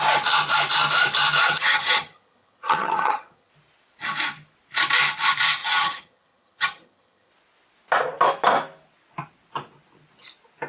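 Hacksaw cutting a metal strip held in a bench vise. A fast, even run of strokes lasts about three seconds, then a few shorter bursts of sawing, then a couple of sharp knocks and light ticks.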